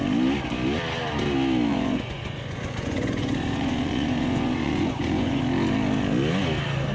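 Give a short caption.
Husqvarna TE300i two-stroke single-cylinder dirt bike engine being ridden off-road. Its pitch rises and falls again and again as the throttle is opened and closed.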